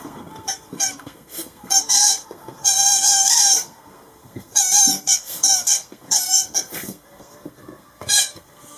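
Yellow rubber squeaky toy squeaking again and again as a small dog bites and presses it: short, wavering squeaks in irregular bursts, with one long squeak of nearly a second about two and a half seconds in.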